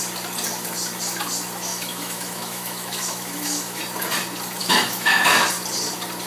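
Turtle-tank filter running with a steady low hum and water trickling. Two short, sharp sounds about four and a half and five and a half seconds in are the loudest.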